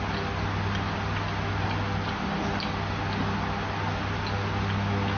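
A steady low hum, with faint, irregularly spaced ticks and clicks over it.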